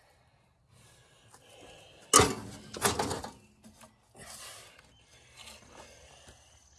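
A removed sheet-metal cooling shroud from a Wisconsin air-cooled engine clatters as it is set down, with one loud hit about two seconds in and a second, shorter rattle just after. Faint handling noises follow.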